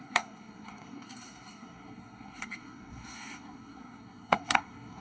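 Plastic DVD case being handled: a few isolated sharp clicks, with two close together near the end, over a steady low hum.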